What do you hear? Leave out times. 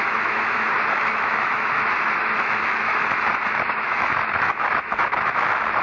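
Steady hiss of radio static on a narrow voice-band communications channel, with a faint low hum under it and no voices coming through.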